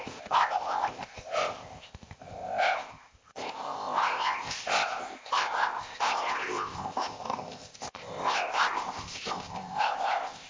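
Dog barking repeatedly in quick succession, about two to three barks a second, with a brief pause about three seconds in.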